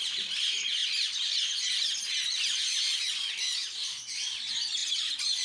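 A mixed flock of small parrots in an aviary (parakeets, cockatiels and conures) chattering all at once: a dense, continuous din of overlapping high chirps and screeches.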